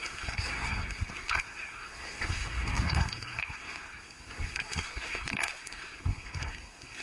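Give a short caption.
Water sloshing and splashing against a microphone held right at the waterline beside a sailboat hull.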